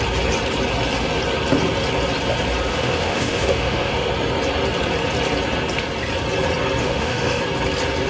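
Kitchen tap water running steadily, starting just after the beginning and cutting off near the end.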